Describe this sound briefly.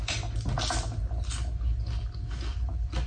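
A person eating with their fingers: many short clicks of chewing and lip smacking.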